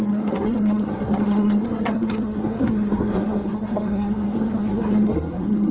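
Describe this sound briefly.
4x4 truck's engine running steadily at low speed, heard from inside the cab, with scattered knocks and rattles as it rolls over rough dirt.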